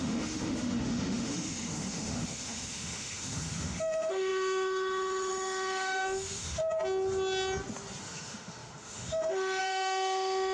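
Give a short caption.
Pakistan Railways RGE20 diesel-electric locomotive running light toward the listener, its engine and wheels on the track making a steady rumble.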